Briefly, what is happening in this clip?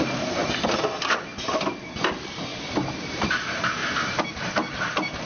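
Radiator seam welding machine running.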